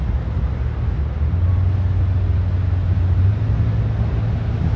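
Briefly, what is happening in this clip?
Steady low rumble of city street traffic.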